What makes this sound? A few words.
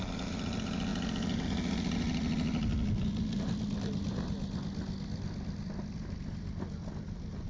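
model aircraft engine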